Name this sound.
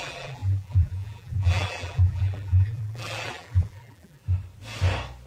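breathing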